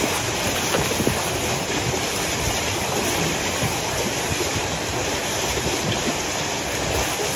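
A long-handled snow brush sweeping deep snow off a car's hood and roof: continuous rough brushing and scraping, with loose snow sliding and spilling off the car.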